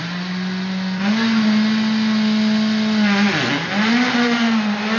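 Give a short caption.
Rally car engine running hard on a special stage, its revs climbing and dropping again and again through gear changes, with stretches held at a steady pitch.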